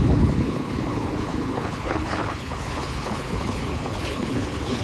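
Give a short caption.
Motorcycle engine running under way, heard from the rider's seat.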